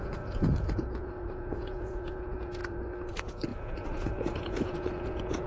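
Close-up chewing of alugbati (Malabar spinach) leaves: a run of small wet mouth clicks and crunches, with a faint steady hum underneath.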